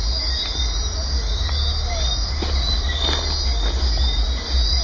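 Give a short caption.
Night insects, crickets among them, chirping in a steady chorus of rapid repeated high chirps, over a low rumble, with a few sharp clicks.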